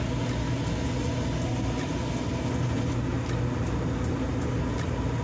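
A steady mechanical hum with a low drone from a stovetop kitchen setup. Under it, a honey-sesame sauce is stirred with a wooden spatula in a frying pan and comes up to a simmer.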